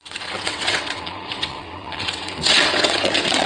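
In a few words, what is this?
baking paper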